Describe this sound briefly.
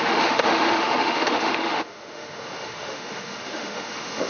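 Hammers striking and chipping away at a moulded relief on a wall, many irregular sharp knocks over a noisy background.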